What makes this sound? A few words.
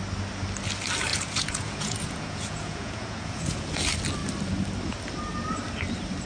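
footsteps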